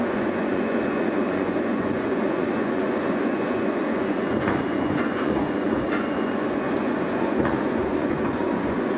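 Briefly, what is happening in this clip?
Inside an R160A subway car in motion: a steady rumble of wheels and running gear on the rails.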